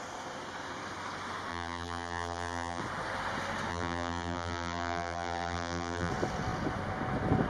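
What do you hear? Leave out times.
Airbus A330-900's Rolls-Royce Trent 7000 turbofans spooling up to takeoff thrust: steady jet engine noise that slowly grows louder, with a whine climbing steadily in pitch.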